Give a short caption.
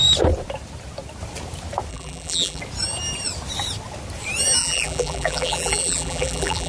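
Manatee vocalizations recorded underwater: short, high-pitched chirps and squeaks with overtones, given singly and in quick runs.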